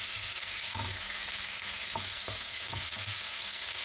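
Fiddleheads (ostrich fern) sizzling in a nonstick frying pan while a wooden spatula stirs them. A handful of light knocks of the spatula against the pan come from about a second in.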